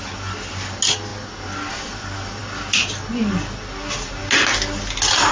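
Sharp plastic clicks and snaps as the green cap of a mayonnaise squeeze bottle is worked open: four in all, the last two loudest and close together.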